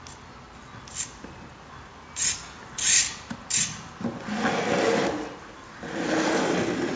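A few short scratchy rubs, then the robot car's small yellow plastic gear motors whirring in two bursts of about a second and a half each.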